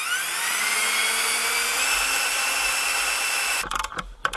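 Cordless drill spinning up with a rising whine and running steadily as it bores into the wooden post through the metal ground sleeve. It stops abruptly about three and a half seconds in, and irregular metallic clicks and knocks follow as a bolt is fitted through the sleeve by hand.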